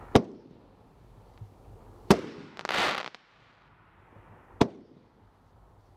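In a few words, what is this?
firework cake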